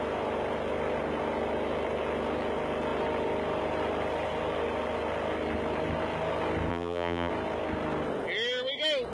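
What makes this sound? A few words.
boat engine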